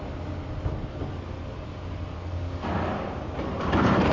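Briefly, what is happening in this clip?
Diesel excavator engines running steadily at a demolition site.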